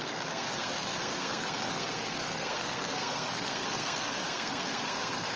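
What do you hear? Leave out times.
Large diesel engine of a double pumper unit running steadily and loudly close up, with its radiator fan turning, on the engine's first start.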